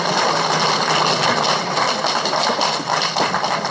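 Audience applauding, a dense run of many hands clapping.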